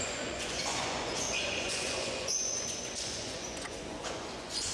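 Basketball sneakers squeaking on the court floor: a string of short, high squeaks at varying pitches over the murmur of players' voices in a reverberant gym.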